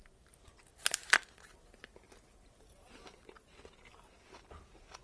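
A person biting into an apple: a few sharp crunches about half a second in, then quieter chewing crunches.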